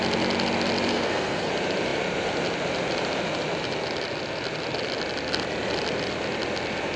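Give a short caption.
Wind rushing over a camera mounted on a moving Buell 1125R motorcycle, with the bike's 1125 cc V-twin engine running underneath.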